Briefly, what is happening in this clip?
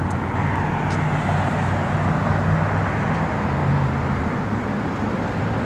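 Road traffic noise.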